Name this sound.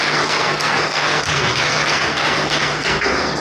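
clapping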